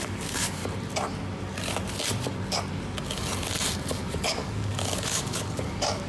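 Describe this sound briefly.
Kitchen knife chopping an onion on a plastic cutting board.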